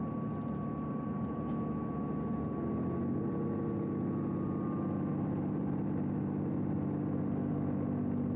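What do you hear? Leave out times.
Cummins ISM inline-six diesel and Allison B500R automatic transmission of a 2010 MCI D4500CL coach running steadily at speed, heard from inside the passenger cabin, with a thin high whine above the engine note.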